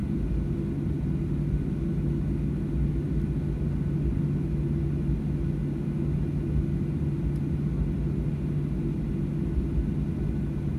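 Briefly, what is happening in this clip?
Boeing 737-800 jet engines (CFM56-7B) running with a steady drone and low rumble.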